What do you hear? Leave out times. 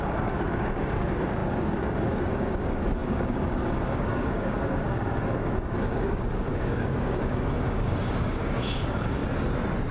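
Jet engines of a Boeing 787-10 (Rolls-Royce Trent 1000) running as the airliner taxis on the runway: a steady, loud rumble and whine.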